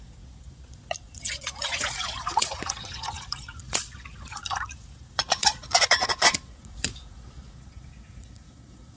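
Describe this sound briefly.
Split-wood campfire crackling, sharp pops over a low steady rumble of flames.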